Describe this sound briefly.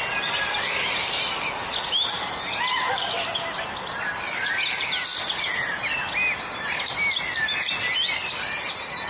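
A chorus of small birds chirping and twittering, many short calls and trills overlapping throughout over a steady background hiss.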